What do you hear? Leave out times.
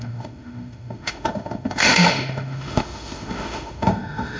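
Metal clicks and light clattering from a metal wiring-harness retaining clip being worked into place by hand.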